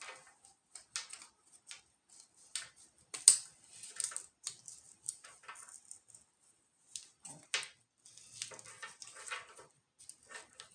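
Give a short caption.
Scissors snipping and clicking through a stiff toy snake in a run of irregular cuts with short pauses; the scissors are dull and struggle to get through.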